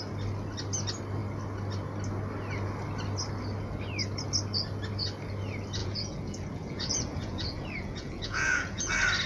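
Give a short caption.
Small flock of waxbills giving short, high, thin chirping calls, scattered and overlapping.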